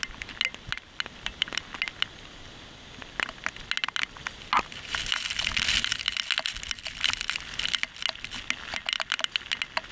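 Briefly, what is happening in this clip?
Heavy rain runoff pouring and splashing straight onto a GoPro in its waterproof housing, heard as a dense, irregular crackle of sharp clicks.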